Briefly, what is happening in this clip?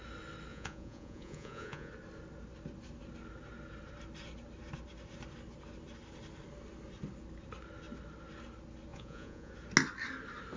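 Hex driver backing a small screw out of the plastic rear carrier of a Traxxas Slash RC truck.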